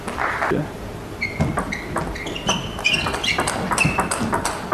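Table tennis rally: the ball clicking off the bats and the table in quick succession, with short high squeaks of the players' shoes on the court floor, busier from about one and a half seconds in.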